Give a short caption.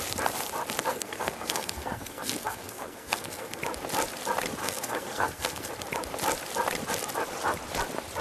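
A dog panting fast and steadily, in quick rhythmic breaths that never let up.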